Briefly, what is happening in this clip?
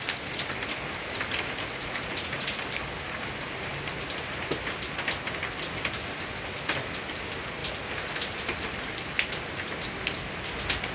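Steady rain falling, with many close drops striking sharply through an even hiss.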